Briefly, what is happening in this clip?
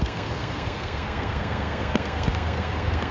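Steady wind rushing and buffeting the microphone outdoors during a snow flurry.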